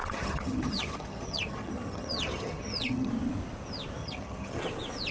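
Chickens: a run of short, high, falling peeps repeated about every half second, with a couple of low clucks. A quick cluster of sharp clicks comes right at the start.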